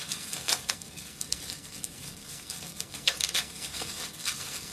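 Plastic bubble wrap being unwrapped by hand, crinkling and crackling irregularly.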